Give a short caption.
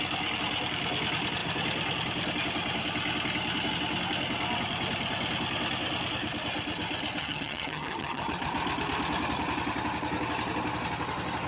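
Single-cylinder diesel engine of a two-wheel power tiller running with a steady, even beat of firing pulses.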